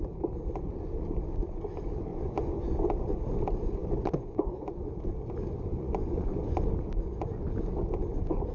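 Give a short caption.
Cyclocross bike riding fast over bumpy grass: a steady rolling rumble from the knobby tyres, with frequent clicks and rattles from the bike over the bumps.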